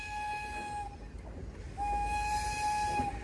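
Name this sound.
steam whistle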